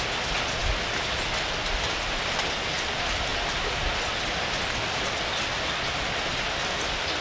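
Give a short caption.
Steady light rain falling, with a few faint clicks.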